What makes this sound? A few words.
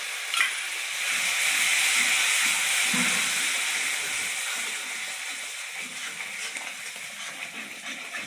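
frying pan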